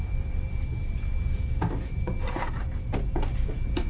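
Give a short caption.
A wooden drawer being opened and handled.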